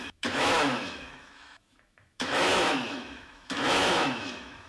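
Electric mixer grinder pulse-grinding cashews in its jar, switched on in short bursts of about a second, four times, each dying away as the motor winds down. The stop-start grinding keeps the cashew powder dry so the nuts don't release their oil.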